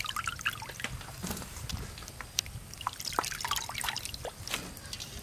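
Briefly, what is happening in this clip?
Water trickling and dripping from handfuls of soaked sliced ingredients lifted out of a stainless-steel bowl of water, with light scattered clicks and taps as the pieces are dropped into a metal colander.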